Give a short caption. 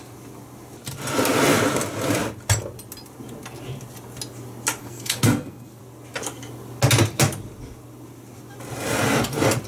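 Clicks, knocks and scraping of a stainless steel payphone housing being handled and its hinged front swung shut.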